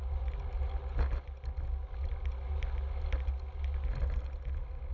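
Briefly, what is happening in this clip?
Wind noise on a GoPro's microphone from a bicycle being ridden along city streets.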